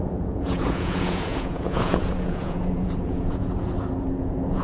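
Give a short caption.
Helicopter flying low nearby, a steady drone with a low hum.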